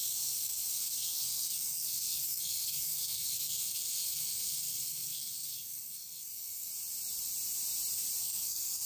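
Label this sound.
insects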